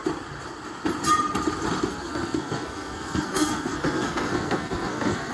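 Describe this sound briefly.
An EP2K electric locomotive and its double-deck passenger coaches rolling past, the wheels clattering and clanking over the rail joints.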